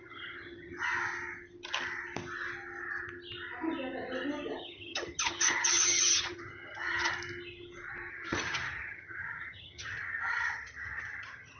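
Harsh bird calls repeated many times over a faint steady hum, the loudest a brief sharper burst about halfway through.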